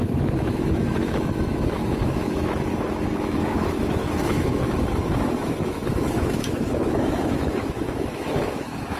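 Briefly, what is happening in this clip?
Wind buffeting the microphone over a motorbike engine running steadily while riding along a road.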